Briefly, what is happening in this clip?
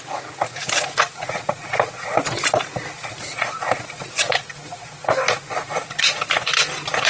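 M6 split die in a tailstock die holder being turned by hand to chase the thread on a stainless steel stud.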